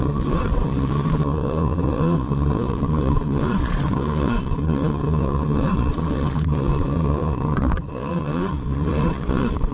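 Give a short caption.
Stand-up jet ski engine running hard and revving, loud and steady.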